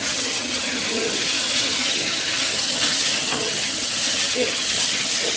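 Water running from a pull-down kitchen faucet into a stainless steel sink, a steady rush that comes on suddenly and is shut off just before the end.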